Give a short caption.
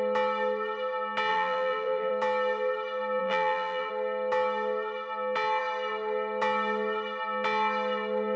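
Large swinging bronze church bell, the 550 kg 'Dobry Pasterz' bell tuned to A, cast in 1988 at the Felczyński foundry, ringing in full swing.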